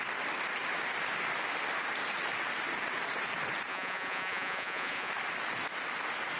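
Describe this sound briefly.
Large seated audience applauding, a dense, steady clapping.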